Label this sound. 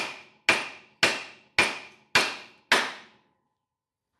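ferrule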